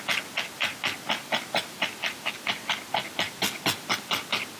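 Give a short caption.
Felting needle stabbing again and again through loose wool into a foam pad.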